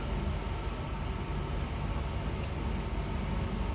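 Interior running noise of a Class 323 electric multiple unit on the move: a steady low rumble with hiss and a faint steady whine.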